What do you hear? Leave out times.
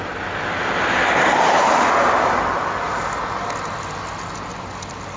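Remote-controlled tracked flail mower's engine running steadily.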